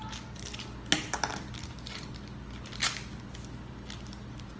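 Small plastic toy packaging being unwrapped by hand: faint crinkling and scattered clicks, with two sharper clicks about a second in and about three seconds in.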